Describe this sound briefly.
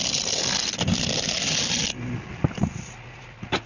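Steel scraper cutting the inside of a spinning spalted gumbo limbo bowl on a wood lathe.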